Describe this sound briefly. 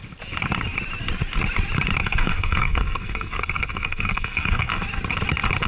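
Revvi 16 Plus electric balance bike riding over bumpy grass: a steady electric-motor whine under constant rattling and wind on the handlebar-mounted microphone.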